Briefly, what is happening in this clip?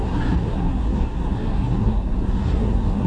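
Empty open-top hopper cars of a freight rock train rolling steadily past below: a continuous rumble of wheels on rail, with a few faint clanks. Wind buffets the microphone.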